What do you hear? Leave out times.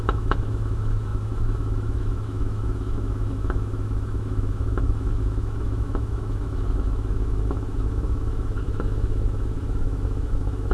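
Jeep engine running at a steady speed while driving, a low even hum with a few light clicks and rattles.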